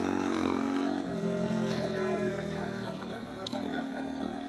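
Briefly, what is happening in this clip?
Motomel X3M motorcycle's single-cylinder engine pulling away and accelerating, its pitch rising and falling again and again as it revs up through the gears. Before the bike gets going there are a few knocks and a lower running sound.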